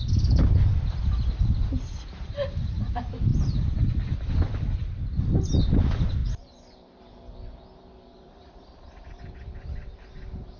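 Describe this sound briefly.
Outdoor ambience with a few short bird chirps.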